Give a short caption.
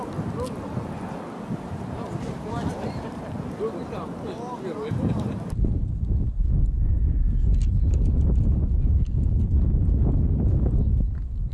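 Distant voices of people out on an open field, with outdoor air.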